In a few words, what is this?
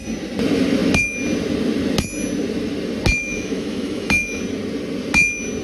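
hammer and anvil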